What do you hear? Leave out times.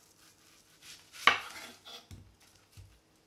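Kitchen knife cutting a yellow onion on a wooden chopping board.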